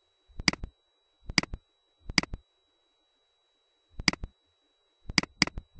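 Computer mouse clicks, seven single sharp clicks at uneven intervals, including a quick pair about five seconds in, over a faint steady high-pitched tone.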